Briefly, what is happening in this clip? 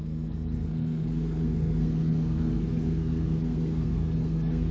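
Large diesel engine of the heavy equipment running steadily, a low drone with a steady hum.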